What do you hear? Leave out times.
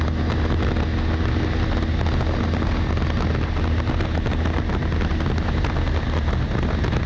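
BMW GS Adventure motorcycle's boxer-twin engine running at road speed under heavy wind noise on the microphone.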